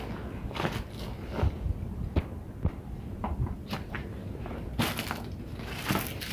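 Footsteps scuffing and crunching on gravelly dirt and loose stones, irregular, with two sharp knocks about half a second apart near the middle, louder than the steps.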